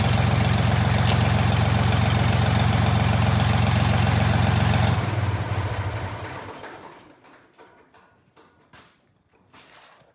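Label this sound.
tractor engine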